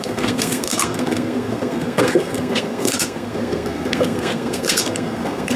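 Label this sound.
cookie scoop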